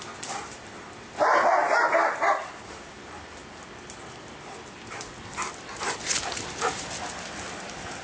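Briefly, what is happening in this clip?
Giant Schnauzer barking.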